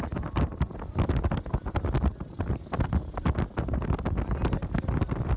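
Wind buffeting the phone's microphone held at the open window of a moving car: a loud, uneven rumble, with vehicle running noise beneath.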